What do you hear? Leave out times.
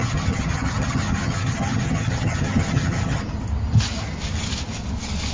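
Steel hand-plane blade rubbed flat, back down, on a 1200-grit diamond sharpening plate.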